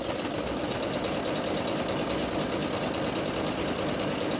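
Singer Mon Ami Nu SY102 computerized sewing machine running steadily at a fast, even stitch rate, sewing a decorative stitch pattern.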